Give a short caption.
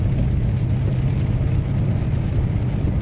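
Steady engine and road noise heard inside a moving vehicle, a continuous low drone that does not change.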